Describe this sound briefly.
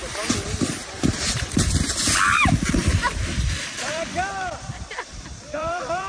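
Snowboard sliding and scraping over packed snow.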